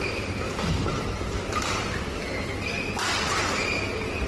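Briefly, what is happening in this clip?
Badminton rackets striking a shuttlecock in a doubles rally.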